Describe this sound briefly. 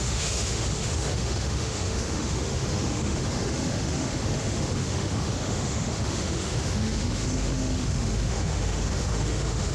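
Steady outdoor background noise: a low rumble and an even hiss with no distinct events.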